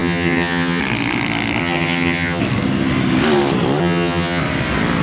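Several motocross bikes' engines revving on the dirt track, their pitches rising and falling and overlapping as the riders accelerate and back off. A steady high note holds through the first two seconds or so.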